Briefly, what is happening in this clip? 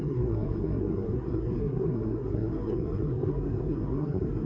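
Steady cabin noise aboard an Airbus A220-300 airliner: the low rush and hum of its Pratt & Whitney PW1500G geared turbofans and passing air, heard from a passenger seat.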